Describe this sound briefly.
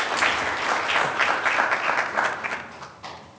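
Audience applauding a speaker's introduction, many hands clapping together.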